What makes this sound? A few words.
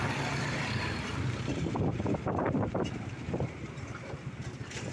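wind noise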